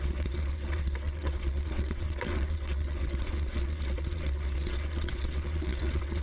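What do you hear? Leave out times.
Steady low rumble of a bike riding over a bumpy grass trail, with wind buffeting the bike-mounted camera's microphone and a few faint knocks.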